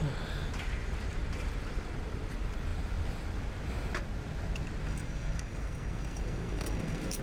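Riding noise of a Kawasaki Ninja 400 motorcycle on the move: steady wind rush and road noise on the camera microphone, with scattered sharp clicks.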